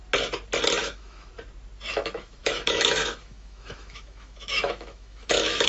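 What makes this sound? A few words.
water tap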